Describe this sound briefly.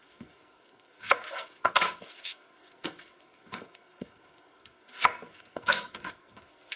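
Chef's knife chopping onions on a wooden cutting board.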